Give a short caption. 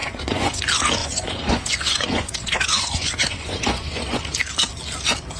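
Hard ice chunks being bitten and chewed up close to the microphone: a dense, unbroken run of cracking and grinding crunches.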